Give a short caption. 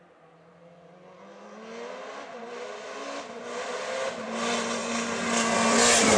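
Hill-climb race car coming up the road.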